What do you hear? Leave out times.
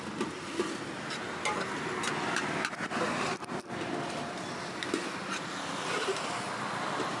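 Road traffic running past.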